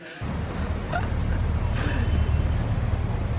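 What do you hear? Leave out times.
Busy city road traffic.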